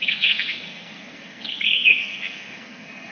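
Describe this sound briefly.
Small forest songbirds singing.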